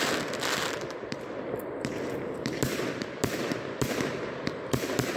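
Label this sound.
fireworks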